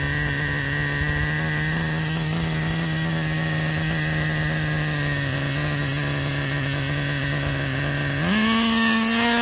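Traxxas Revo 3.3's two-stroke nitro engine idling steadily. About three-quarters of the way through its pitch climbs as the throttle opens and the truck moves off, steps up again, then the sound cuts off suddenly near the end. The engine is running lean, its low-speed needle wrongly set from the factory, the run that damaged it.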